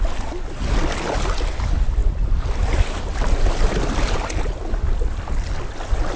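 Strong wind buffeting the microphone with a steady low rumble, over water splashing and lapping as a kayak is paddled, the hiss swelling with each stroke about once a second.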